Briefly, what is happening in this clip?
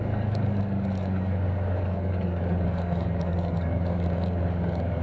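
S1600-class autocross car's engine running steadily at low to moderate revs, heard from inside the caged cabin.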